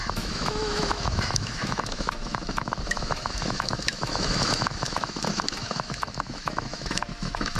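Sled sliding down a snowy slope: a steady rush of wind buffeting the microphone, with a dense crackle of scraping over the snow.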